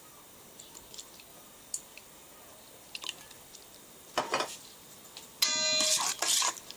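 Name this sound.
fork and bowl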